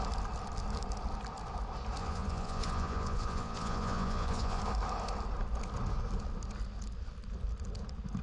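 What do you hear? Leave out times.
Snowboard sliding and carving down packed snow: a continuous scraping hiss that rises and falls with the turns. Wind rumbles on the microphone underneath it.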